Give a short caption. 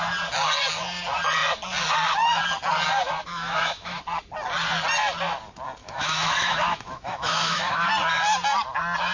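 A flock of birds honking harshly, many calls overlapping almost without pause.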